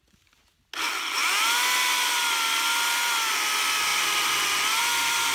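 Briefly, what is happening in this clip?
Makita chainsaw ripping lengthwise through a green cherry log.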